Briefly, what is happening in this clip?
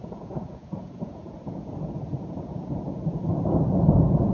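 Thunder.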